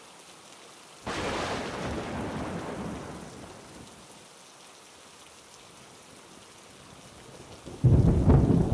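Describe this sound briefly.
Thunderstorm: steady rain falling throughout.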